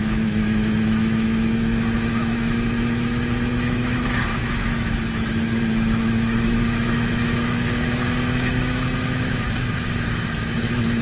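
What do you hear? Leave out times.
Sport motorcycle engine heard from on board, cruising at low speed with its pitch slowly rising and falling as the throttle is eased on and off, over steady wind rush on the microphone. Other motorcycles in a dense pack run alongside.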